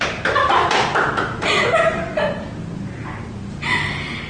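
A woman laughing in a quick run of short breathy bursts, then one more short laugh near the end.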